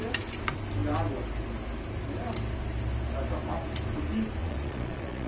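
A few light clicks and taps as a smartphone's plastic back cover and loose display panel are handled on a rubber work mat, over a steady low hum.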